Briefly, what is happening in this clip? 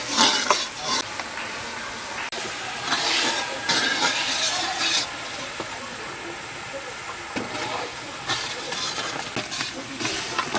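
A metal slotted spatula stirring and scraping in a steaming aluminium pan of vegetable curry, with the food sizzling.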